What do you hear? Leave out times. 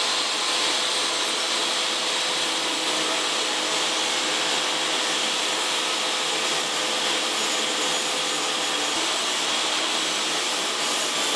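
Portable table saw running steadily while a wooden strip is ripped lengthwise through the blade.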